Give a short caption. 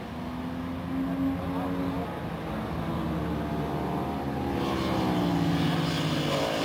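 Racing motorcycles' engines at full race pace, at least two bikes heard together, their pitch rising and falling as they change gear.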